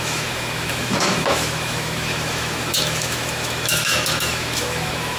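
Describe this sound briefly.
Kitchen clatter: utensils and dishes knocking and clinking at irregular intervals, over a steady background hum.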